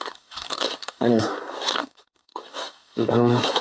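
Crackling and rustling of dry leaves and brush being pushed through on foot, mostly in the first second, between a man's short spoken interjections.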